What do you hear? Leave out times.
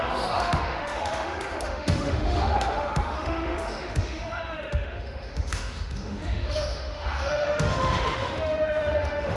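Indoor volleyball play in a large gymnasium: thuds of the ball being hit and bouncing on the hardwood court, mixed with players' voices calling out, all echoing in the hall.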